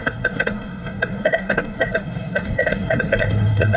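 XP Deus II metal detector giving many short, irregular beeps, chattering from electromagnetic interference. A steady low hum comes in about three seconds in.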